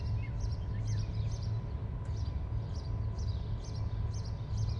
Klingenstr., Plagwitz, Leipzig, Germany - factury ventilation, hum
Ventilation drone from a building right next to the Plagwitz Wagenburg. Sound of a Siemens turbine factory, which, according to people of the laager, can be heard all over the area.
(Sony PCM D50, DPA4060)